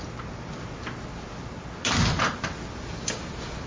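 A door being shut, a single sharp thud about two seconds in, followed by a couple of fainter knocks.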